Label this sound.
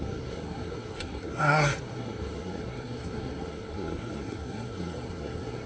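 groan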